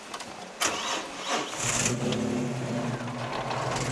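A rally car's engine being started: a short spell of cranking, then the engine catches a little under two seconds in and settles into a steady idle.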